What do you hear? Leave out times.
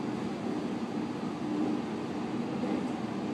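Passenger train running along the track, heard from inside the car just behind the driver's cab: a steady rumble of wheels on rail with a low hum and a few faint knocks.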